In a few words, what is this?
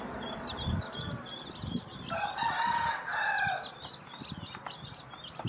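chicken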